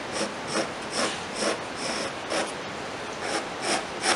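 Pencil lead scratching on textured drawing paper: a faint run of short strokes, about two a second, with a brief pause partway through, as the neck lines of a face are sketched.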